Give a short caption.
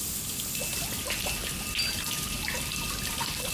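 Thin fountain jets trickling and splashing into a shallow garden pond.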